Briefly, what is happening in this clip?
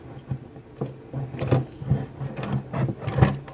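Steel body-grip trap handled in the hands: its wire frame, spring and chain clink and rattle in scattered metallic clicks.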